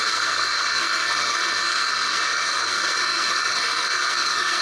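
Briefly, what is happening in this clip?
A few knocks.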